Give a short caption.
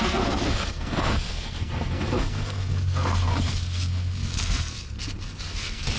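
Reflective foil bubble insulation crinkling and rustling as it is pulled down from a window and rolled up, with a few sharp clicks and the rumble of it rubbing close to the microphone.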